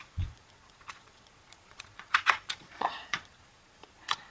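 Scattered soft clicks and taps with one low thump about half a second in: a USB stick being handled and plugged into a laptop's USB port.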